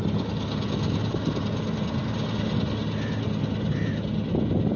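Combine harvester running steadily as it cuts and threshes wheat: a continuous low engine drone with machinery noise over it. Two brief high chirps sound a little past two and a half and three and a half seconds in.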